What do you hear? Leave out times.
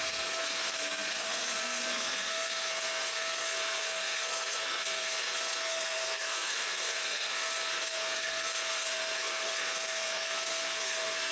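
Cormorant CR600 gas coffee roaster running.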